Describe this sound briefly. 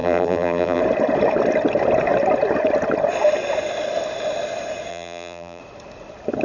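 Scuba diver breathing through a regulator underwater: four long bubbling exhalations alternate with three shorter hissing inhalations through the regulator.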